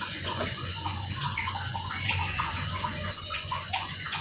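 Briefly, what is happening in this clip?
Asian glossy starling (cucak keling) singing hard.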